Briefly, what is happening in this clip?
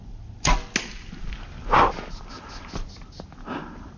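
Compound bow being shot.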